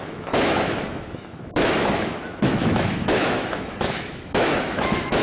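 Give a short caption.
Aerial fireworks bursting in quick succession.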